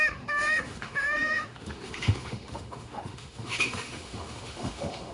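A chicken clucking in a run of short, evenly spaced calls, the last one drawn out, about one and a half seconds in. Quieter scratching and scuffling follow, with a single sharp knock.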